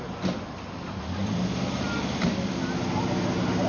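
Subaru 360 van's small air-cooled two-stroke two-cylinder engine running steadily, growing louder from about one and a half seconds in, with a single sharp knock midway.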